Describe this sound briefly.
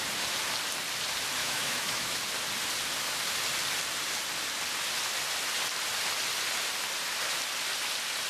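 Rain falling steadily during a thunderstorm.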